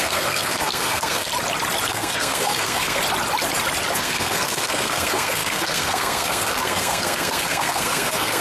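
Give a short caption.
Stream water running steadily, an even, unbroken rush and trickle.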